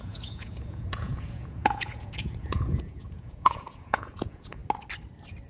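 Pickleball rally: paddles striking a hard plastic ball, a series of sharp pocks about a second apart, each with a short hollow ring.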